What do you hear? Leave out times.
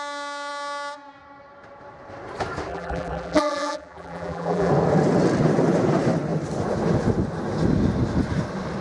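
České dráhy class 230 electric locomotive sounding its horn.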